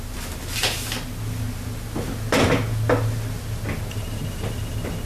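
A dry-erase whiteboard being wiped clean with a tissue: soft rubbing against the board, with a few knocks as the board is handled, the loudest about two and a half seconds in.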